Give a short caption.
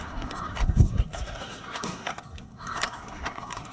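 Small metallic clicks and taps of an open-ended spanner working a brake line fitting as it is screwed into the caliper.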